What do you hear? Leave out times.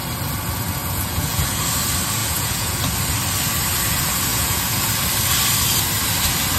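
Tomato slices sizzling in a hot nonstick frying pan on a gas hob.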